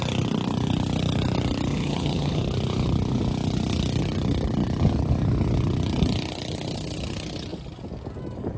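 Outrigger motorboat engine running steadily over a hiss of wind and water spray, getting quieter near the end.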